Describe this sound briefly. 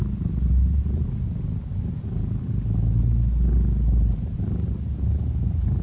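Scottish Fold cat purring steadily, a continuous pulsing low rumble, as she is stroked: the contented purr of an affectionate cat.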